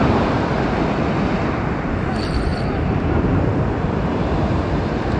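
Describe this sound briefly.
Wind rumbling on the microphone over the sea at the shore.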